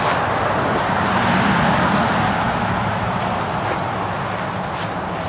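Soft footsteps and rustling on a grass lawn, a few light scuffs over a steady outdoor background hiss with a faint high steady tone.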